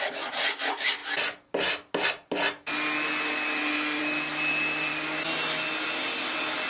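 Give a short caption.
Hand scraper pulled along a wooden rail in short, irregular strokes, scraping off old finish.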